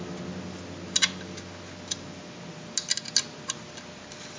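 Sparse, sharp small clicks of a tool working the bolts of a Centurion Arms C4 handguard rail as they are tightened a half turn at a time: one click about a second in, a quick cluster of clicks around three seconds in, and a last one near the end.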